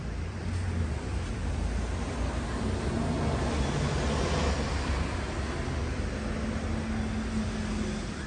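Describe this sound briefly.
Road traffic passing on a city street.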